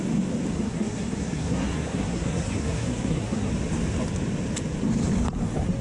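Wind buffeting the microphone over the wash of sea waves against shore rocks, with two short clicks about five seconds in.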